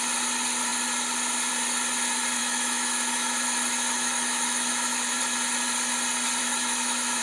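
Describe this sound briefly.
1997 Toyota Camry four-cylinder engine idling steadily with a whine, heard at the opened air box. The owner's intermittent 'wumpa wumpa' mystery noise is only very subtle here; he suspects it is vacuum-related, with the idle air control valve as the suspect.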